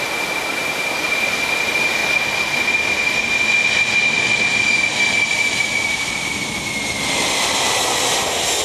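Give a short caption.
Boeing 747-400's jet engines at takeoff power.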